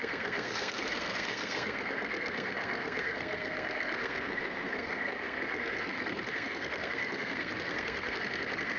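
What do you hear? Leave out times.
LEGO train running fast on plastic track, heard from on board: a steady, rapid mechanical clatter of the wheels over the rails with a constant motor whine.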